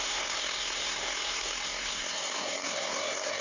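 Cordless drill driving a screw through a wooden block, the motor running steadily under load. Its tone changes about halfway through as the screw goes in.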